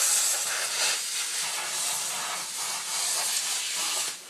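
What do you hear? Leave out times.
Harbor Freight 240 V inverter plasma cutter's torch cutting sheet steel: a loud, steady hiss of the arc and compressed-air jet.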